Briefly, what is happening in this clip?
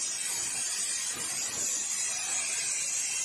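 CNC plasma cutter's torch arc cutting steel plate.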